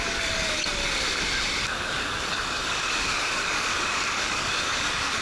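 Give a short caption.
Shallow ocean surf washing and breaking around a microphone held at water level, a steady rushing of foam and water.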